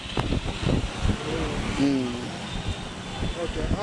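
People's voices talking over steady outdoor street noise, with a few short knocks in the first second.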